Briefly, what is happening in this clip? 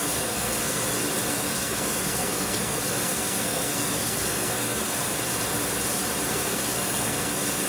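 Shower running: a steady, unbroken hiss of falling water spray.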